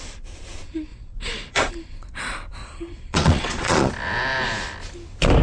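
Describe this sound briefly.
A bolted door banging several times.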